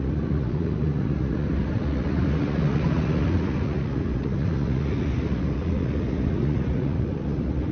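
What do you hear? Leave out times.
Steady low rumble and hum of urban background noise.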